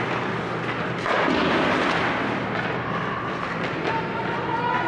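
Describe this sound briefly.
Ice hockey game in an arena.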